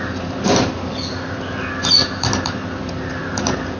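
A few sharp computer mouse clicks, scattered and some in quick pairs.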